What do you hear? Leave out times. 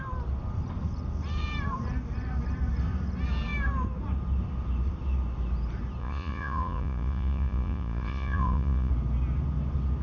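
An animal calling over and over.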